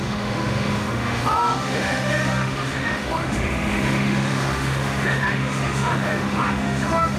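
Diesel engines of several combine harvesters running at a steady speed, a continuous low hum, with crowd voices over them.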